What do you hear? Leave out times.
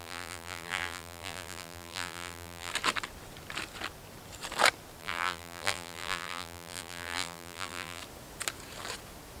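Dry bark being torn and peeled by hand from a dead birch trunk: irregular crackling and crinkling tears.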